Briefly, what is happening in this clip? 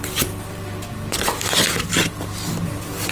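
Paper flour bag rustling as flour is poured into an enamel bowl, in several bursts.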